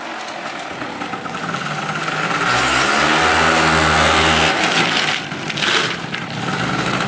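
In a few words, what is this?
scooter engine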